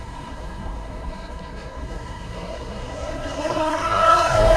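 TFL Ariane 2 carbon-fibre mono-hull RC racing boat running at speed, its electric motor giving a steady whine. About two and a half seconds in, the whine climbs in pitch and grows louder.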